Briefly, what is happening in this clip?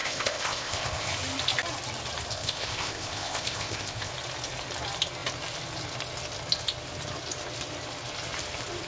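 Lumpiang togue (bean-sprout spring rolls) deep-frying in hot oil in a wok: steady sizzling with scattered crackling pops and a few louder clicks.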